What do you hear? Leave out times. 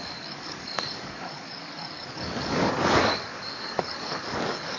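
Crickets chirping in a steady, evenly pulsing trill.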